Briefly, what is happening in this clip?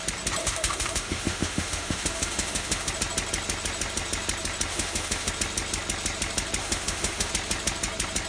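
Lister D single-cylinder stationary engine running on its governor, a steady, even beat of firing strokes.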